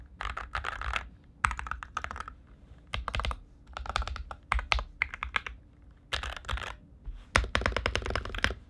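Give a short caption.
Typing test on an NK65 Entry Edition mechanical keyboard fitted with Ctrl-T Deep Sea keycaps.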